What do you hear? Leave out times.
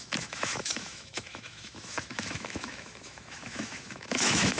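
Clicks, knocks and rustling from handling a DVD and loading it into a disc player.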